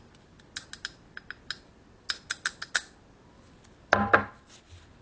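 Small metal mesh sieve tapped to sift green tea powder: light, sharp metallic clicks in quick clusters of two to four, then a louder, fuller knock with a short rattle about four seconds in.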